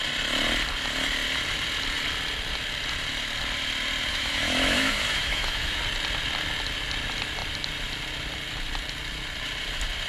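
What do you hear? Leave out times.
Yamaha dirt bike's engine running steadily under way, heard close from the rider's seat with wind noise.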